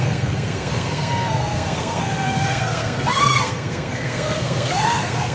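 A 3-inch FPV micro racer quadcopter's motors whining, the pitch rising and falling with the throttle. There is a sharp punch up and back down about midway through and another near the end, over a steady low rumble.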